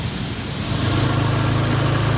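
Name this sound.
motorcycle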